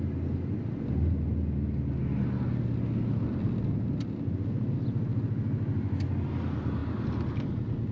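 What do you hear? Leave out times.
Subaru WRX (GC8) turbocharged flat-four engine running with road noise on the move.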